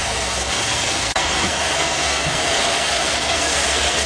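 A Volkswagen car's engine running steadily at low revs as the car creeps forward, with one faint click about a second in.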